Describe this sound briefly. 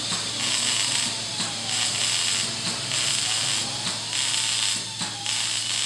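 Wire-feed (MIG) welding arc crackling as new steel plate is welded in, in runs broken by short pauses, over a steady low hum.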